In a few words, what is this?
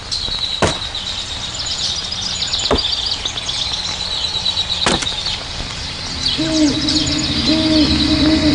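night ambience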